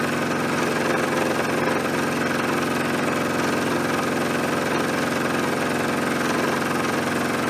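Milling machine running steadily with a face-milling cutter taking a cut along an aluminium block: an even motor hum with the noise of the cut.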